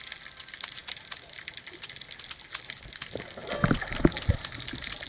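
Underwater ambience heard through a speargun-mounted camera: a steady crackle of faint clicks, with a brief cluster of low gurgling knocks about four seconds in.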